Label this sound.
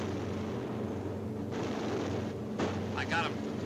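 aircraft engine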